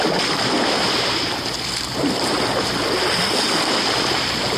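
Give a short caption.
Small sea waves washing in and out over a shingle beach.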